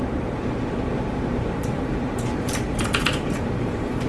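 Computer keyboard keys pressed in a quick run of clicks in the second half, a key chord struck three times over, over a steady low background hum.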